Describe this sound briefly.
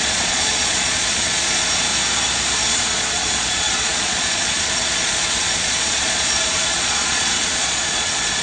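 A sawmill band saw running, a loud, steady machine noise without breaks.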